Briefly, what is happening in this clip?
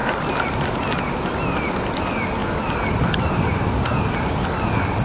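An animal calling.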